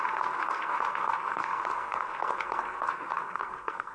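Audience applauding: many hands clapping in a steady patter that thins out near the end.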